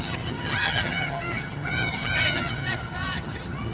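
A flock of geese honking: many short, high calls, each rising and falling, overlapping one another.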